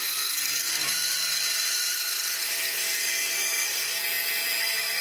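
Manual turret lathe cutting brass stock: a steady high cutting noise over the machine's running hum, easing about four seconds in.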